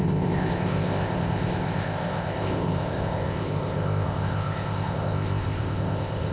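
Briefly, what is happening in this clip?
Car engine at full throttle on a drag-strip pass.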